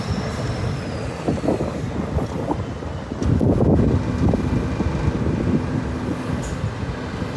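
Scania 124 G hooklift truck's diesel engine running as the truck drives away, a low rumble, with wind buffeting the microphone in gusts, loudest about three and a half seconds in.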